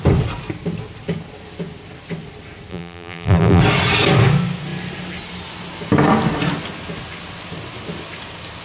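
Light handling clicks, then a metal baking tray of oven fries set down on an electric stovetop with two loud knocks about three and a half seconds in, and another knock about two seconds later.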